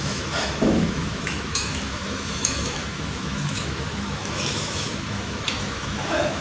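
Eating sounds: a spoon and fork clicking lightly against a bowl a few times, with soft chewing and slurping of chicken noodles.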